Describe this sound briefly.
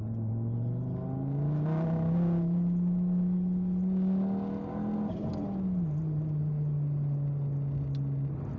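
Ford Focus ST 225 Mk2's tuned turbocharged five-cylinder engine, heard from inside the cabin while driving. It cruises steadily.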